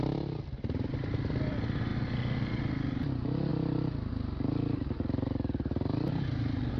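Four-stroke single-cylinder enduro dirt bike engine being ridden off-road, its pitch rising and falling with the throttle, with a brief drop when the throttle shuts near the end.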